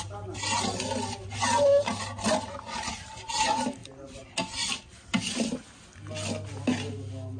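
A metal stirrer scraping and rubbing against the inside of an iron kadai in repeated strokes. It is working coarse wheat flour roasting in ghee for panjeeri, kept moving so it does not stick to the bottom.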